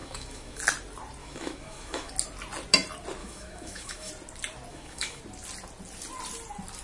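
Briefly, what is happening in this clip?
Hand-eating sounds: fingers squishing rice mixed with dal on a steel plate, and chewing. Scattered small clicks run throughout.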